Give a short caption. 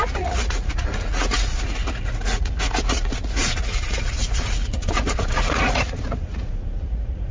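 A cardboard box being opened and its paper packing handled, with irregular sharp clicks, rustles and scrapes, over a steady low rumble inside a car.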